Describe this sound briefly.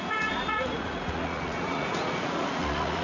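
Busy road traffic of cars and motorbikes with crowd chatter.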